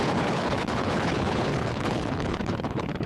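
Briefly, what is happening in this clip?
Gale-force wind of about 36–39 knots buffeting the microphone on an open ship's deck.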